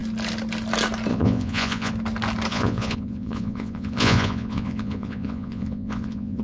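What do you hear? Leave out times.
Irregular crinkling and rustling, like something papery or plastic being handled, with scattered sharp clicks and taps over a steady low hum.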